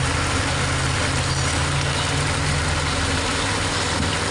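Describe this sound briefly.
Chicken feet and livers simmering in a thick sauce in a frying pan, bubbling and popping steadily as the sauce reduces.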